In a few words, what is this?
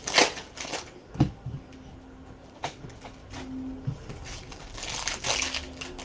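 card pack wrapper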